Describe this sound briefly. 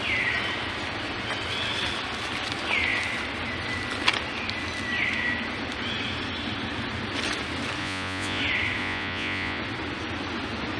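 Outdoor ambience with a bird calling over and over.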